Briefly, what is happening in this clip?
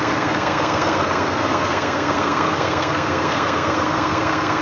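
The County 1124 tractor's six-cylinder Ford diesel engine runs steadily while its loader crane's hydraulics work, lifting logs.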